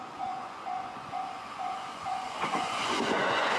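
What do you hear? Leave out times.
Electric commuter trains passing at high speed with wheels clattering.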